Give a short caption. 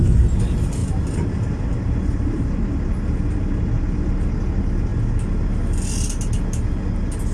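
Interior running noise of an LVT/S (Stadler Regio-Shuttle RS1) diesel railcar under way.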